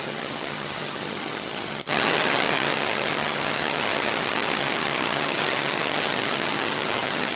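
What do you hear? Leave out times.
Steady rush of flowing water, an even noise with no distinct events.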